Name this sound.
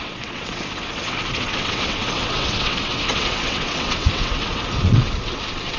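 insects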